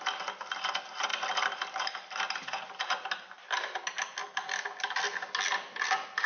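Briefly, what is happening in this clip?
Socket ratchet wrench clicking rapidly as bolts are tightened on a makeshift starter-housing mount.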